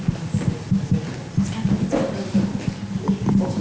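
Scattered soft knocks and bumps, several a second at irregular spacing, over a low steady hum. This is handling and movement noise picked up by the microphones between the end of a talk and the first question.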